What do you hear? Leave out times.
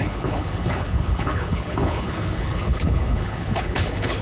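Metal spatula and scraper clinking and scraping on a steel teppan griddle while okonomiyaki cook, with scattered sharp taps over a steady low rumble.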